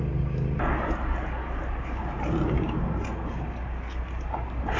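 A steady machine hum that cuts off sharply about a second in, followed by a low rumble with scattered light clicks and knocks as the recumbent trike's seat and parts are handled.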